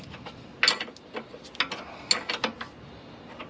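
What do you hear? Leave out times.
Ratchet wrench clicking in quick runs as bolts under a car are turned, with occasional metal clinks.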